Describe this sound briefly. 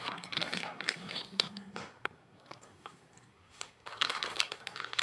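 Crinkling of a small plastic Cadbury Gems wrapper handled and squeezed in the fingers, a dense crackle of small clicks.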